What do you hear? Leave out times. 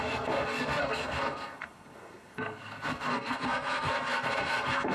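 Wire brush scrubbing back and forth in the metal gasket channel of an outdoor wood furnace door, cleaning out soot and old gasket residue. It comes in four spells of rapid scrubbing.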